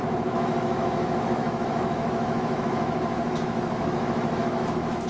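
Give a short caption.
Mercedes-Benz Citaro G articulated bus driving, heard from inside the passenger cabin: its OM 457 hLA inline-six diesel and Voith automatic gearbox drone steadily.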